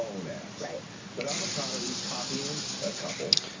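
Flip-dot display's dots flipping rapidly, a faint hissing rattle that starts about one and a half seconds in and stops shortly before the end, followed by a single click.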